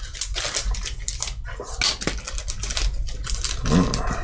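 Clear plastic packaging bag and its card header crinkling and rustling as the package is opened, an irregular run of small crackles with one sharp click about two seconds in.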